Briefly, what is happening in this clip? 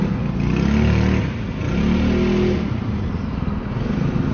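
Rotax two-stroke kart engine running while the kart sits still, its pitch rising and falling several times as the throttle is blipped.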